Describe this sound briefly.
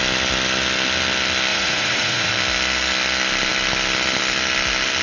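Aegon AHD 201 rotary hammer drill running steadily, its masonry bit boring through plaster into brick.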